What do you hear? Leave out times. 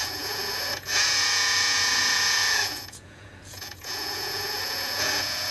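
Electric hydraulic pump of a Kabolite K961-100S RC excavator running with a steady whine while the arm is moved into position.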